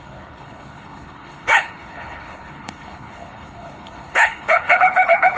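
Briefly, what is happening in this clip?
Coyote barking.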